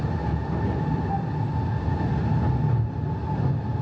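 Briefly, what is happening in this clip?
Small battery-electric Mail Rail train running along its narrow-gauge track: a steady low rumble of wheels on rail under a constant high electric whine, with a few faint clicks.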